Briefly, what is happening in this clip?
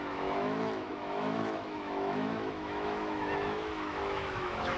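A car doing donuts, its tyres screeching and smoking as it spins while the engine is held at high revs.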